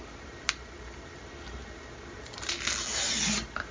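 A Crest 3D White whitening strip being peeled off its clear plastic liner: a short tearing rustle lasting about a second, after a single faint click.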